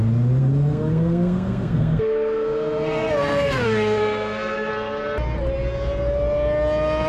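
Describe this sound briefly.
Supersport racing motorcycle engines running and revving, their pitch rising and falling several times.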